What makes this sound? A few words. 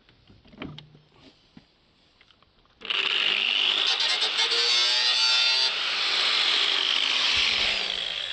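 angle grinder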